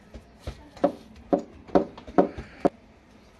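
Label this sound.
cricket bat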